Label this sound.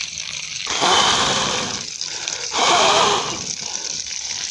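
frying fish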